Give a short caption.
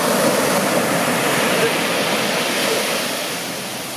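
Heavy shorebreak wave crashing onto the beach.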